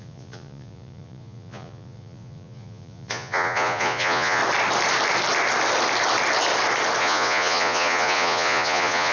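Small audience applauding by hand-clapping, starting about three seconds in after a quiet pause with a steady low hum, and continuing loud and steady.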